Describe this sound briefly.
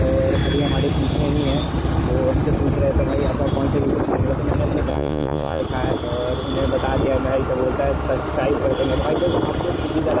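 Riding a motorbike or scooter along a highway: steady engine, wind and road noise, with indistinct voices over it.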